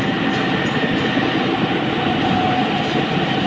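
Steady running noise inside a Jōetsu Shinkansen carriage moving along the line: an even rumble of wheels and air with a faint steady whine over it.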